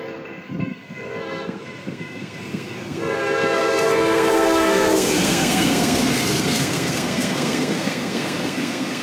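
Norfolk Southern GE C44-9W locomotive horn sounding as a fast freight train approaches: a short blast, then a long, loud blast that drops in pitch and cuts off as the locomotives pass about five and a half seconds in. Then the locomotives and autorack cars rush by with a steady noise of wheels clacking over the rails.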